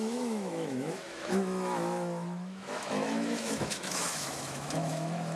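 Rally car engines revving hard on a gravel stage, their pitch rising and falling as the cars slide through bends, with a short sharp crack about one and a half seconds in. Gravel sprays from the tyres around four seconds in.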